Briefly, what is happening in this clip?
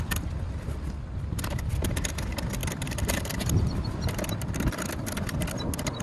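Hand work on a car's plastic fender liner and its Torx bolts inside the rear wheel well: scattered clicks and scrapes over a steady low rumble.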